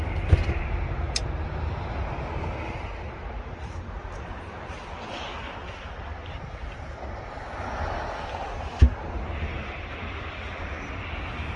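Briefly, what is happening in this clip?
Steady low outdoor rumble in a parking lot.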